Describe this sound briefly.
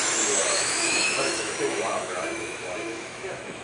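Several 1/10-scale electric RC touring cars racing on a carpet track, their motors whining in overlapping pitches that rise and fall as the cars accelerate and brake through the corners.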